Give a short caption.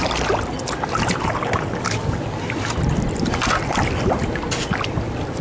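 Kayak paddling: paddle blades splashing and dripping water with each stroke, with wind on the microphone.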